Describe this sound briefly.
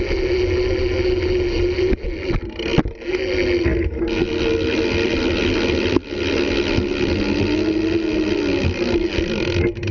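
Wheels rolling on skatepark concrete, a steady rumble whose pitch rises and falls with speed.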